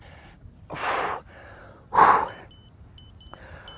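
A man breathing hard after jump squats, with two heavy, noisy exhales about one and two seconds in, the second the louder. Faint short high beeps repeat near the end.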